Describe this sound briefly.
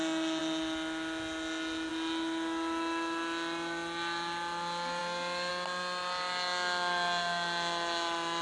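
The engine of a radio-controlled Fairchild PT-19 model plane in flight, buzzing steadily overhead.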